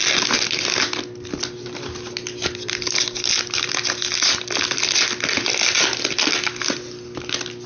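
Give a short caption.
Baseball card pack wrappers being torn open and crinkled by hand, in irregular bursts on and off, over a steady hum.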